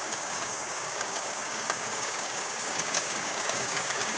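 Steady rain falling, with a few light ticks of drops striking nearby.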